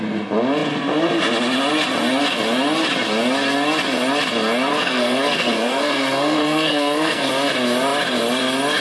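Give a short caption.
Turbocharged BMW E34 528's M50B28 inline-six doing a burnout: it idles for a moment.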